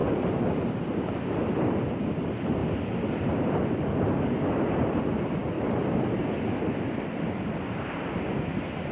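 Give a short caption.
Rough sea surf: waves breaking close to the shore and foam washing up the sand in a continuous wash.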